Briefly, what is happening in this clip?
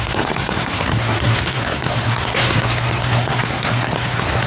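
Steady rain falling.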